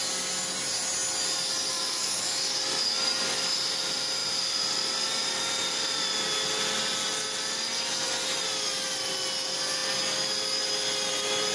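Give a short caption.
High-speed rotary tool on a flexible shaft grinding old grout out of a tile joint, its whine wavering up and down in pitch as the bit bites, with a vacuum cleaner running steadily at the hose nozzle beside it.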